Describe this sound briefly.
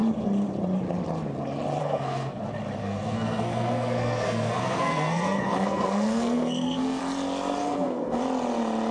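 Chevrolet Chevette's engine revving hard during burnouts and spins, its pitch rising and falling over and over.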